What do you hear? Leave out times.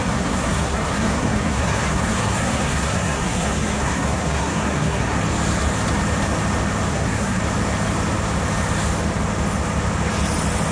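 Heavy diesel machinery running steadily: a Morbark 3200 horizontal track grinder at work.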